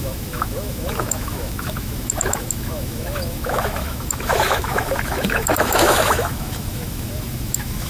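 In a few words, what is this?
fish splashing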